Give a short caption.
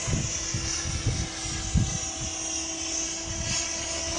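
Radio-controlled model helicopter flying loops overhead: a steady whine from its engine and rotors that rises and falls in pitch as it manoeuvres, with several bursts of low rumble.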